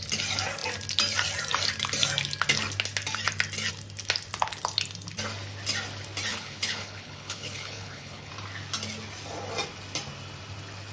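Peanuts frying in hot mustard oil in a metal kadai, sizzling and crackling, with a metal spatula clinking and scraping against the pan. Sharp clicks come thick in the first half and thin out later, over a steady low hum.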